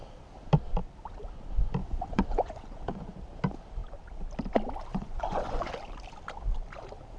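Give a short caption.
Landing net dipped into shallow lake water to release a trout.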